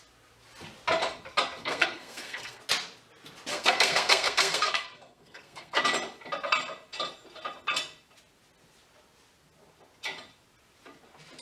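Steel parts of a hydraulic strut spring compressor clanking and rattling as they are handled and fitted together, in a run of irregular bursts, followed by one short knock near the end.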